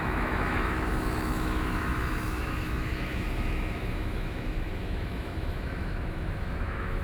Jiexing 1st St., Gushan Dist. - walking on the Road
Traffic Sound
Sony PCM D50+ Soundman OKM II